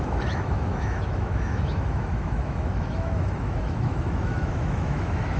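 A handful of short bird calls, most in the first two seconds and a couple later, over a steady low rumble of outdoor background noise.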